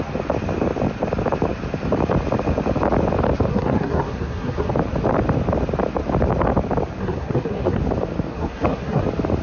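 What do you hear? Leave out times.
Engine and road noise of a moving vehicle heard from inside it.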